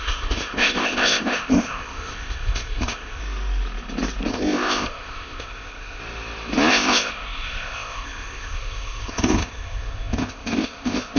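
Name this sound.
dirt bike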